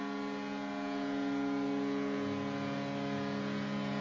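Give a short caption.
Vancouver Canucks goal horn.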